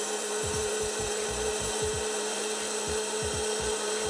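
Uncanny Brands Captain America hot-air popcorn popper running: its fan motor blows a steady rush of hot air with a constant hum. The kernels are still heating, and none are popping yet.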